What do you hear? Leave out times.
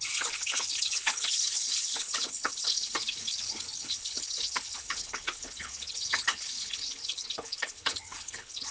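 Chopped aromatics sizzling in hot oil in a wide aluminium wok while a wooden spatula stirs them, scraping and tapping against the pan many times.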